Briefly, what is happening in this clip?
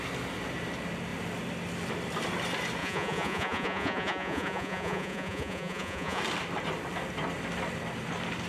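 Case excavator's diesel engine running steadily as the machine crunches and breaks up wooden house debris, with a few sharper cracks and knocks of splintering wood.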